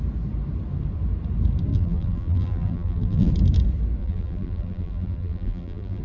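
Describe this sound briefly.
Car driving along a road: a steady low rumble of engine and tyre noise, broken by a couple of short sharp knocks.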